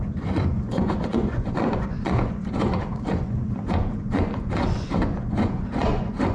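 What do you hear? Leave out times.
A hand nutsert (rivet-nut) tool being worked to fit a rivet nut.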